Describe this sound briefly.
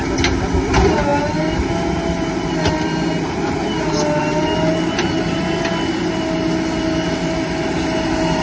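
JCB backhoe loader at work: its diesel engine runs steadily under a whine that rises and falls as the hydraulics move the digging arm. Scattered knocks come as the bucket digs earth and dumps it into a tractor trolley.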